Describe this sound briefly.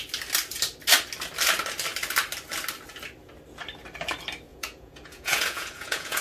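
Paper packet of vanilla sugar crinkling and rustling as it is handled, in three spells with short pauses between.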